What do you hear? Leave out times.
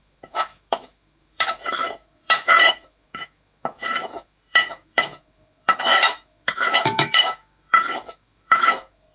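Metal spoon clinking and scraping against a plate and a glass bowl as spices are pushed off the plate into the bowl.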